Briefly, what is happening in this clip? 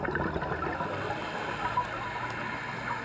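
Scuba diver breathing through a regulator underwater.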